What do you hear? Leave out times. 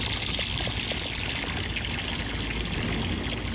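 Garden hose running into a pond.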